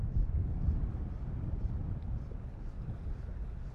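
Gusty wind buffeting a GoPro's microphone, a low, uneven rumble that eases slightly toward the end.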